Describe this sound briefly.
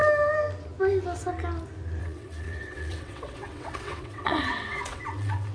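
Young beagle puppies whining and yelping, several high cries that slide down in pitch and repeat on and off.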